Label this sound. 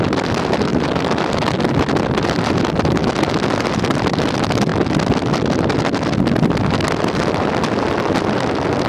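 wind noise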